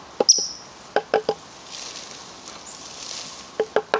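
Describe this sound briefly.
Short-tailed weasels in a wooden nest box give quick bursts of short, sharp knocking clucks, a few at a time.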